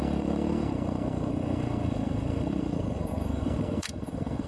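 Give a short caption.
Dirt bike engine running under load on a rough trail, its pitch rising and falling as the throttle is worked on and off.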